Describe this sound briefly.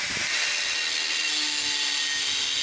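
A 4-inch Bosch angle grinder with an abrasive disc cutting steel plate.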